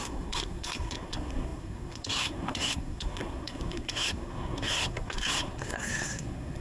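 A Y-shaped vegetable peeler scraping strips of skin off a raw carrot in short, irregular, faint strokes.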